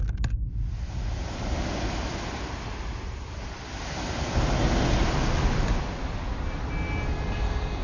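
Ocean surf washing onto a beach: a steady rush that swells louder about halfway through.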